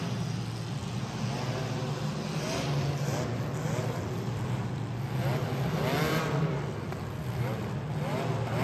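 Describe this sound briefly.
Several compact demolition-derby cars' engines running hard and revving over a steady engine drone.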